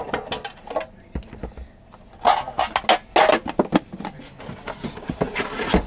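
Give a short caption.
A metal Upper Deck The Cup card tin being opened and its cards handled: scattered clicks and taps of the tin and its lid, with rustles of card stock and plastic, louder in a few short clusters.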